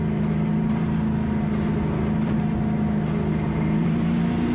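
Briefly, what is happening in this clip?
Outlaw late model race car's V8 engine heard from inside the cockpit while lapping.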